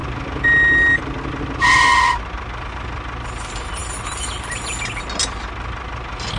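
Vehicle reversing-alarm beeps: two short high beeps, then a louder, lower honk about one and a half seconds in, over a steady low engine hum.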